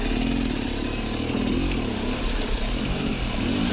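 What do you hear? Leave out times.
Sherco Six Days enduro motorcycle engine revving up and down as it is ridden through a shallow rocky stream, with water splashing from the wheels.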